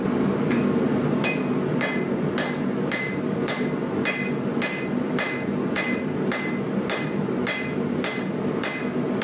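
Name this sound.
hammer on anvil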